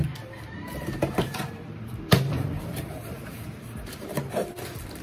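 Cardboard shipping box being unpacked by hand: scattered rustles, scrapes and small knocks, with one sharp knock about two seconds in.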